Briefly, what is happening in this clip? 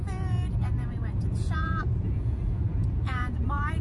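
Steady low rumble of car road and engine noise inside the cabin of a moving car, under a woman talking.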